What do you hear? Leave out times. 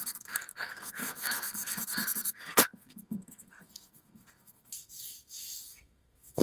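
Sandpaper rubbed by hand along a wooden gunstock: long rasping sanding strokes.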